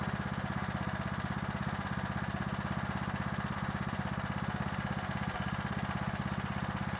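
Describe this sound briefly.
Tractor engine idling steadily, left running to warm up.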